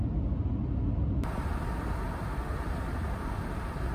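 Road noise inside a moving car: a steady low rumble. About one and a half seconds in it changes abruptly to a brighter, hissier rumble.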